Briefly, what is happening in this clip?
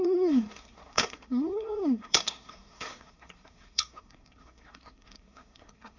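Close-up eating sounds of a person eating rice and seasoned cockles wrapped in roasted seaweed: chewing, crunching and many small clicks.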